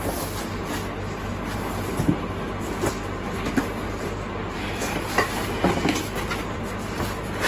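Cardboard shipping box being handled as its packed contents are pulled out: scattered light scrapes, rustles and knocks of cardboard against cardboard, over a faint steady low hum.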